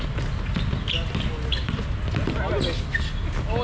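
Basketball bouncing on a hard outdoor court in irregular dribbles, with players' shouts from across the court near the end.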